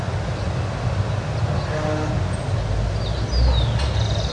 Cl., Bogotá, Colombia - Ambiente Parque Cedro Golf
In this ambience you can perceive the nature that surrounds the groups in the labyrinth behind the show place, a place full of lots of green areas.
Región Andina, Colombia